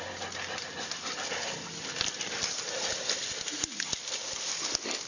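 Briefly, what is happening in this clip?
Hunting dog panting hard, winded after tracking and catching a wounded wild boar.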